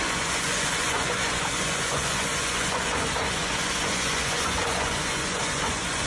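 Baby spinach sizzling with a steady hiss as it wilts in butter in a nonstick frying pan. A utensil stirring the leaves scrapes and taps against the pan several times.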